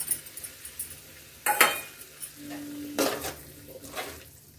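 A steel bowl clinking as it is tapped over a kadhai to empty chopped coriander, then a metal ladle clattering and scraping against the pan as the potato and bean curry is stirred. The loudest clatter comes about two seconds in, with more strokes near three and four seconds.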